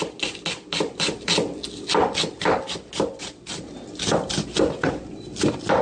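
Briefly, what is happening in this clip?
Kitchen knife slicing green onion thinly on a wooden cutting board.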